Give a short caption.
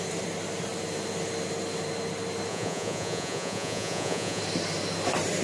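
Numatic Henry vacuum cleaner running steadily: an even rush of air with a steady hum and a faint high whine, as its floor tool is pushed over carpet.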